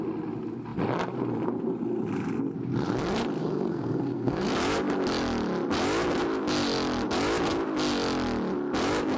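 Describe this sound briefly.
2016 Ford Mustang GT's 5.0-litre V8 through an H-pipe exhaust, revved loudly in over a dozen quick blips, each rising and falling back toward idle.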